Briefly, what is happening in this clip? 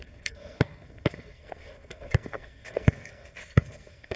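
Basketball bouncing on asphalt as it is dribbled.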